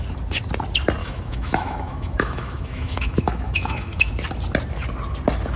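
Pickleball paddles hitting a plastic ball during a doubles rally: a string of sharp pocks at irregular intervals, about half a second to a second apart.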